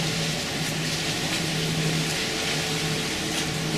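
Steady low hum of a docking cruise ship's machinery over a constant hiss, with no break or change.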